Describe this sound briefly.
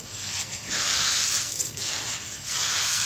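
Hands digging into and crumbling a gritty sand-and-cement mix, making a crunchy, grainy rustle.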